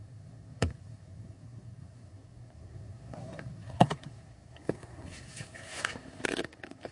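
Low steady rumble with a few sharp clicks and knocks, the loudest about four seconds in, then a busier patch of rustling and knocking near the end before the sound cuts off.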